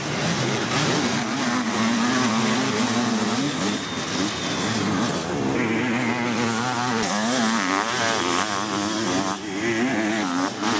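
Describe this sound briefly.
Sidecar motocross outfits racing, several engines at once, revving up and down in pitch as the riders open and close the throttle.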